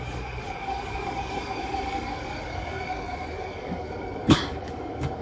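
A steady mechanical whine with a low hum underneath, and one sharp knock about four seconds in.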